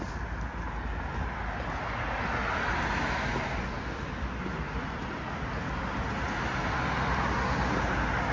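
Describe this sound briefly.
City street traffic.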